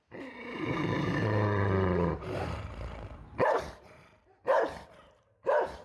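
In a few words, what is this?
dog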